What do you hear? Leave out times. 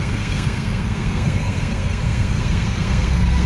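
Steady low rumble of a car's engine and tyres heard from inside the cabin while driving along a motorway.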